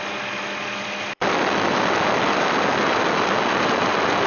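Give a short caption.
Steady engine noise: a broad, even rush with constant whining tones.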